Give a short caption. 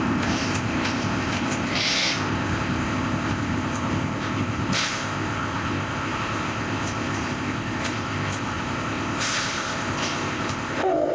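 JNR Class C57 steam locomotive No. 180 and its tender rolling slowly along station track, a steady running noise of wheels on rails.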